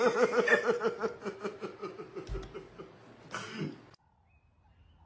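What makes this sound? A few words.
laughter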